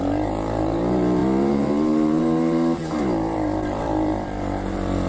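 Stomp Demon X 125 pit bike's single-cylinder four-stroke engine pulling under throttle, its pitch climbing steadily for about three seconds. The pitch then drops sharply, and the engine carries on at varying throttle.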